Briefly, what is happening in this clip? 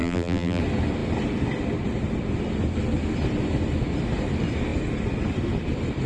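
Passenger train running at speed, a loud steady rush and rattle of the coach and its wheels on the rails heard from an open window.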